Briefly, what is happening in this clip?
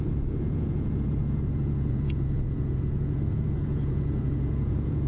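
Large motorcycle's engine running steadily under way, heard from on the bike with road noise.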